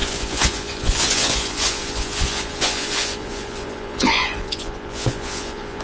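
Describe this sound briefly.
A sealed cardboard trading-card box being unwrapped and opened: plastic wrap crinkling and tearing, with scrapes, rubs and taps of handling, over a faint steady hum.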